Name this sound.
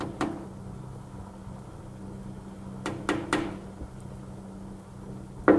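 knocking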